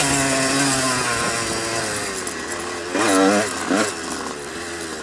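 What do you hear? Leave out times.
Honda CR125 two-stroke dirt bike engine being ridden hard, its revs climbing and dropping again and again with each burst of throttle and gear change.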